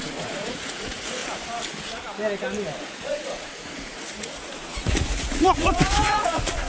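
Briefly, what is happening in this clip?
Small forest stream running over a little waterfall: a steady wash of water, with indistinct voices.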